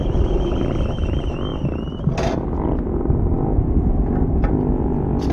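Vehicle engines running with a heavy low rumble. A high steady whine wavers and stops about two seconds in, and two sharp knocks sound, one just after the whine stops and one near the end.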